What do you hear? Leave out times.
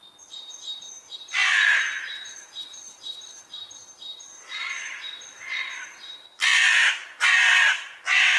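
Crows cawing: runs of harsh, repeated caws with short pauses between the runs.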